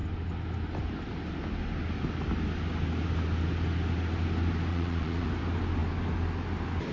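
Steady rush of water pouring over a large dam spillway; near the end the sound changes as the view moves to the foot of the falls.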